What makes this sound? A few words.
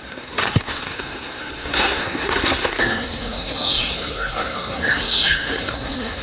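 forest insects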